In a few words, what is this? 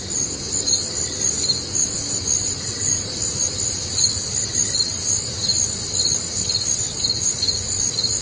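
insects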